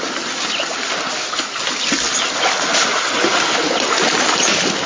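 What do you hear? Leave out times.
Elephant herd at a muddy waterhole: irregular splashes, slaps and knocks of mud and water as the elephants wallow, spray and drink.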